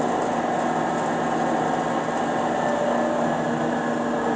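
Clausing Kondia FV-1 vertical mill's spindle motor switched on in low range: it comes on with a sudden click just after the start, spins up within about half a second, then runs at a steady hum with a whine.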